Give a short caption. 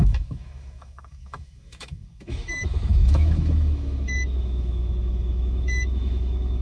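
A sharp knock.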